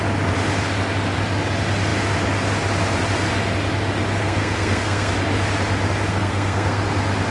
Poznan, Jezyce district, office - stand-alone AC
a ancient, stand-alone AC unit. looks and sounds as if it was able to bend time and space.
18 June, 17:21